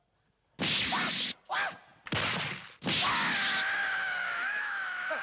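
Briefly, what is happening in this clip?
Staged scuffle: a short wailing voice.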